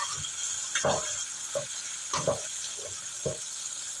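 Sauce bubbling and sizzling in a wok around a whole red snapper, with a spatula knocking and scraping against the pan about five times.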